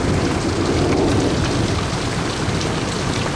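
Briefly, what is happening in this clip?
Heavy rain pouring steadily during a summer thunderstorm.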